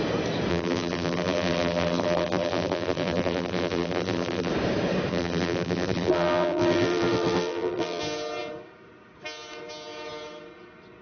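Passenger train cars rolling past on the rails, a steady clattering rumble. About a third of the way in, a train whistle starts sounding a chord, a long blast followed by shorter ones, while the rolling noise fades.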